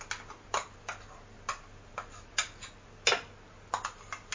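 Metal spoon clinking and scraping against a stainless-steel mixer-grinder jar while scooping out thick ground chutney: a string of short, sharp, uneven clicks, about two a second, with one louder knock about three seconds in.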